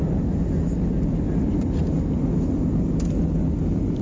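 Inside the cabin of an Airbus A320-family jet airliner climbing just after takeoff: the engines at climb power and the rushing air make a loud, steady low roar.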